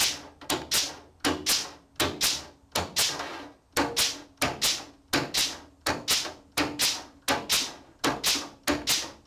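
Air flanging tool stamping a step flange into the edge of a steel quarter panel: a string of sharp metallic clacks, two to three a second and slightly uneven, each with a short ringing tail, coming a little faster near the end.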